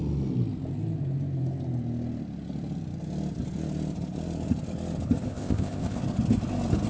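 SUV engine running as the vehicle drives over a muddy, rutted grass track and comes closer, growing louder in the second half, with irregular knocks and rattles as it jolts over the ruts.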